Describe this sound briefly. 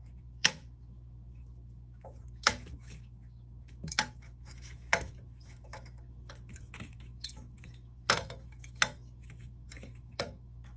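Irregular sharp clicks and taps from a kitten scampering and playing among wooden table legs on a wooden floor, over a faint steady low hum.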